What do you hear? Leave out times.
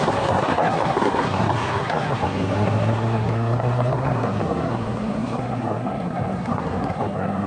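SUV driving down a gravel hill track and passing close by.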